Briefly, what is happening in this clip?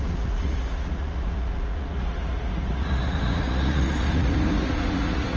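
Class 153 single-car diesel multiple unit pulling away, its Cummins six-cylinder diesel engine ticking over.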